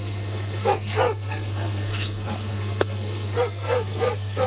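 A dog barking in short barks, two about half a second in and a quick run of four near the end, over a steady low hum.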